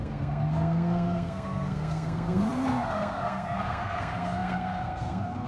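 Nissan 350Z drifting: its V6 held high in the revs with a quick blip up and down about three seconds in, over the continuous squeal of sliding rear tires, loudest at the same point.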